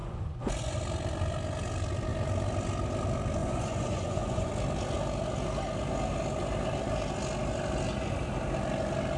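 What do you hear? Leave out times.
A fishing boat's Doosan marine diesel engine running steadily with a deep hum.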